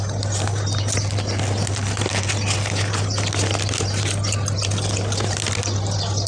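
Paper wrapper crinkling and rustling as a banh mi is handled, with scattered short sharp clicks, over a steady low hum.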